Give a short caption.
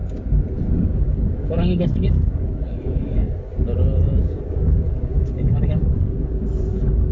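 Steady engine and road rumble of a moving car, heard from inside the cabin, with indistinct voices breaking in now and then.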